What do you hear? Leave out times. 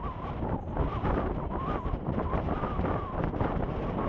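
Strong wind buffeting the camera's microphone: a loud, steady rumbling roar with constant gusty fluctuation.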